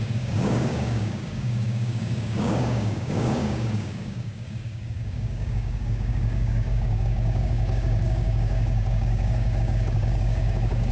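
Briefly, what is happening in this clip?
Ford Falcon XA GT-HO Phase IV's 351 Cleveland V8 blipped several times in quick short revs.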